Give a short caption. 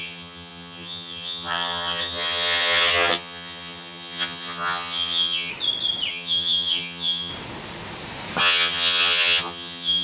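Forest ambience: a bird calls in quick runs of short falling chirps, broken by two brief rushes of noise.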